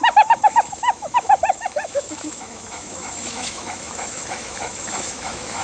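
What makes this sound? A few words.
animal call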